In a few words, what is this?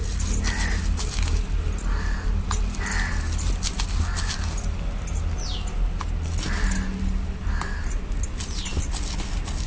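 grinding stone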